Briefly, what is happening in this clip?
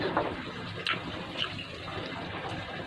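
Wet, close-up chewing and mouth sounds of eating juicy dalandan (green Philippine citrus) segments, with a few sharp clicks.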